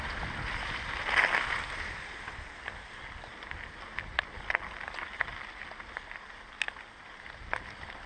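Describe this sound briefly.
Wind buffeting the microphone and mountain bike tyres running over a gravel dirt road on a fast descent.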